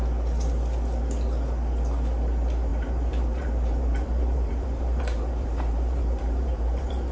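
A person chewing a bite of French toast stick, with soft scattered mouth clicks and wet smacks, over a steady low hum.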